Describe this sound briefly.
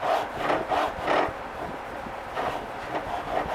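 Husky hand saw cutting through a wooden board clamped in a vise, in a steady run of rapid back-and-forth strokes with a few short pauses.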